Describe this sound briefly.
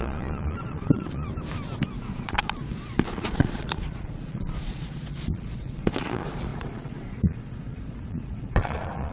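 Fireworks going off in scattered single bangs, about twenty sharp reports at irregular intervals. A few louder ones trail off in a short rumbling echo.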